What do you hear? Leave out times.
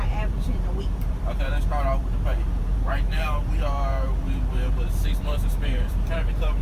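Steady low rumble of a semi truck's engine and road noise, heard from inside the moving cab, with people talking over it.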